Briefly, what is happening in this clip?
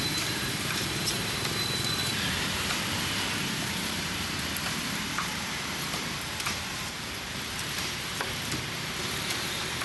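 Steady road traffic running past.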